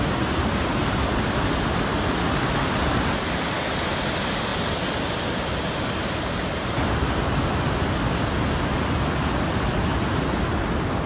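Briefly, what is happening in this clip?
Water pouring over a dam's curved spillway and crashing into the churning pool below: a loud, steady rush of falling water.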